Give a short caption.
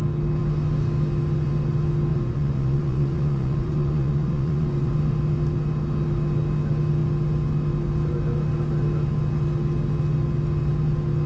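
Steady low drone of an Airbus A319's engines idling, heard inside the cabin of the aircraft standing still on the ground.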